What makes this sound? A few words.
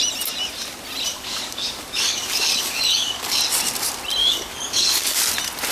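birds, rustling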